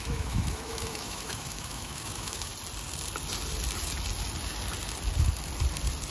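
Chicken pieces sizzling faintly on a charcoal grill, with a few faint crackles. Low gusts of wind buffet the microphone now and then.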